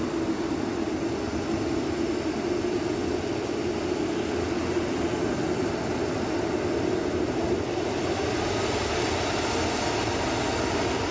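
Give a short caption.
Boeing 747 freighter's jet engines powering up for the takeoff roll.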